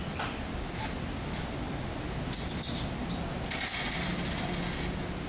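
Small clicks and clinks of objects being handled, with a couple of single clicks early and two short clattering clusters about two and a half and three and a half seconds in, over a faint low room hum.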